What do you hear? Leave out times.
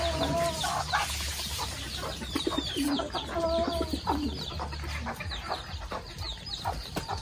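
Bantam chickens clucking, with several drawn-out calls standing out above the clucks, over a busy high chittering.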